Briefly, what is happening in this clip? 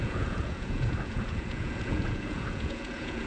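Wind buffeting the microphone of a moving bicycle, a steady low rushing rumble, with a few sharp clicks scattered through.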